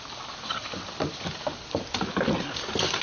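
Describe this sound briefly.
Two Rottweiler puppies scuffling and wrestling in dry fallen leaves.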